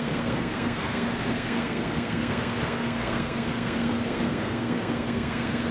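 Passenger ferry under way: its engine gives a steady low hum under the even rush of water along the hull.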